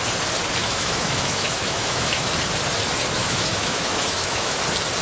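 Heavy rain falling steadily: a dense, even hiss with the odd close drop striking.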